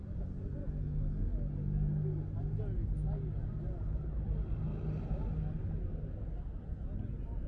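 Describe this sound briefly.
Busy city street ambience: passers-by talking indistinctly over a steady rumble of road traffic.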